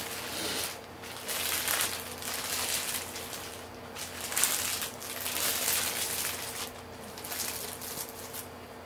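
Rustling and crinkling of a diamond-painting canvas and its plastic cover film as it is handled and smoothed, uneven and varying in loudness, over a faint steady hum.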